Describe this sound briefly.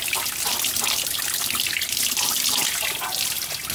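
Water pouring from a pipe into a plastic bucket full of persimmons, splashing and trickling steadily.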